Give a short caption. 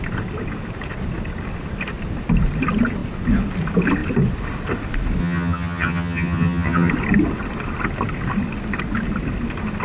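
A racing canoe under way, heard from its deck: water splashing and gurgling along the hull, with irregular small splashes from paddle strokes.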